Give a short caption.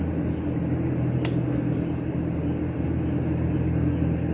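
A steady low machine hum.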